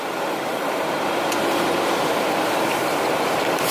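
Steady noise inside a car's cabin, from the car and its fan or road, with a faint click about one and a half seconds in and another near the end.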